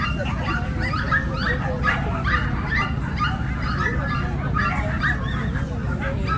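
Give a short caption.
Dogs barking.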